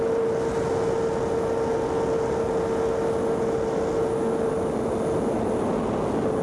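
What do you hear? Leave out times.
BMW HP4's inline-four engine held at high revs at full speed, with heavy wind noise.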